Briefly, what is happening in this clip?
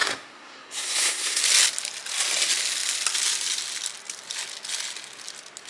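Thin plastic bags crinkling and rustling as they are handled and lifted out of a plastic food storage container.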